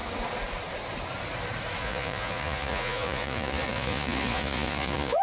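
Rider sliding down an enclosed tube water slide: a steady rumble of rushing water and the body running along the tube. Near the end comes a short, loud squeal that rises and falls in pitch.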